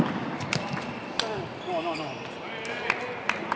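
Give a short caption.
Table tennis ball clicking sharply off the bats and the table in short, separate strokes.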